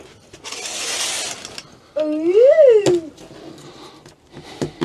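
Privacy curtain being drawn across in a van: a brief swish of fabric, then a short voiced call that rises and falls in pitch, and a couple of light clicks near the end.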